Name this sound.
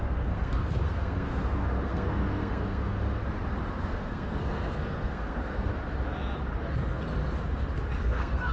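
soccer game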